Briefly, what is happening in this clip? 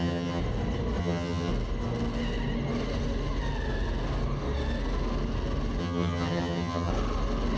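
Car engines revving with tyres squealing in wavering, drawn-out screeches over a steady low engine rumble as the cars are driven hard around the arena floor.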